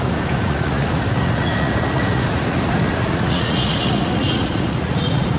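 Busy city street ambience: a steady rumble of road traffic, with a brief high-pitched squeal about three and a half seconds in.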